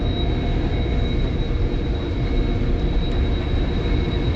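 Steady mechanical drone with a low rumble and a constant high-pitched whine.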